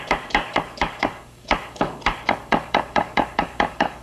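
Chef's knife slicing a peeled carrot into rounds on a wooden cutting board: quick, even chops about four a second, with a brief pause about one and a half seconds in.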